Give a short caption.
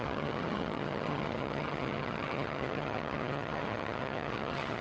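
Fire engines' diesel engines running.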